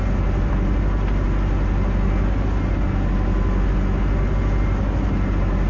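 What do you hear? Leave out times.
Crane truck's engine running steadily under load, driving the hydraulic loader crane as it handles cut brush and logs, with a few sharp knocks of wood and steel.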